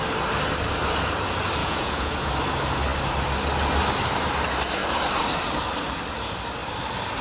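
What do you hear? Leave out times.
Street traffic on a rain-wet road: cars driving past with tyre hiss and engine rumble.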